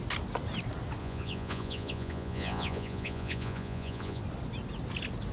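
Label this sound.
chick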